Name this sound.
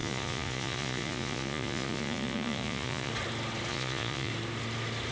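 lawn mower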